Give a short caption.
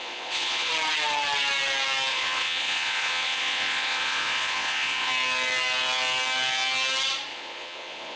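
Benchtop thickness planer running, with two passes of a glued-up hardwood cutting-board blank through the cutterhead.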